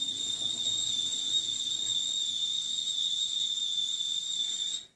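A steady high-pitched whine, one unchanging tone with a fainter overtone above it, over faint low sound. It cuts off abruptly about five seconds in.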